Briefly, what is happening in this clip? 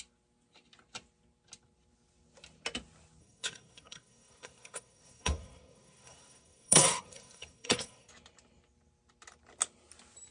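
Scattered clicks, taps and knocks of hand tools and loose chainsaw parts being handled while a RedMax GZ360 chainsaw is taken apart.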